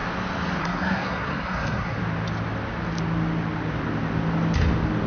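Steady low background hum and hiss, with a low drone coming in about halfway. Near the end a door shuts with a single sharp bang.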